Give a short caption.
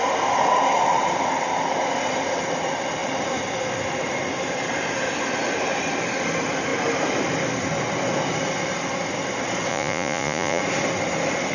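Container freight train's wagons passing on the near track, a steady, continuous noise of steel wheels rolling on the rails.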